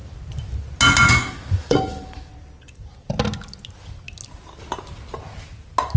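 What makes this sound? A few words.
pouring liquid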